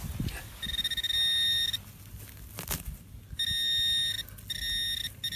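A handheld metal-detecting pinpointer sounds a steady high beep that comes on and cuts off several times, in stretches of about half a second to a second, as it is pushed through a cut plug of turf and soil. Each beep means metal is within range of its tip as it closes in on a buried target. Soil and grass rustle as they are handled at the start.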